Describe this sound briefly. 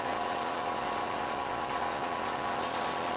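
Airbrush compressor running with a steady hum and hiss.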